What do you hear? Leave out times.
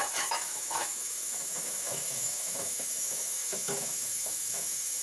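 Kitchen tap running steadily into the sink during dishwashing, with scattered clinks and knocks of dishes, a small cluster of them about a quarter of a minute in.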